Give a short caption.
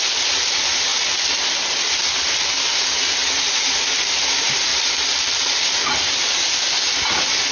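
Food sizzling steadily in a hot frying pan, with a few sharp taps of a cooking utensil against the pan.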